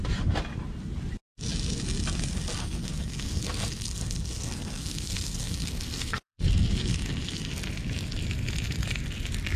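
A slice of meat sizzling on a hot steel griddle plate over a small wood-burning stove: a dense, steady hiss with fine crackles. The sound cuts out twice, briefly.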